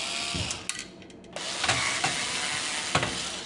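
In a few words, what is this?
cordless screwdriver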